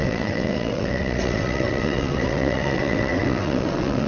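Taipei Metro C301 high-capacity steel-wheel train at the platform: a steady mechanical hum and rumble with a faint high whine held on one pitch.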